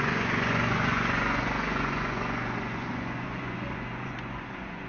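A motor vehicle's engine running as it passes, loudest about half a second in and slowly fading away.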